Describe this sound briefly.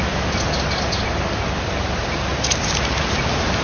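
Steady low wind rumble on the microphone.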